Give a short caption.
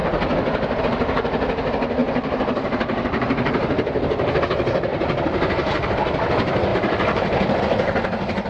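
Steam-hauled train of the LMS Princess Coronation class Pacific 6233 Duchess of Sutherland.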